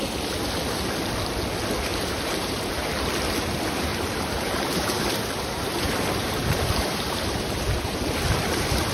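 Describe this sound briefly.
The fast, turbulent Ganges (Ganga) river rushing and churning past in a steady, loud wash of water noise. Wind buffets the microphone in irregular gusts.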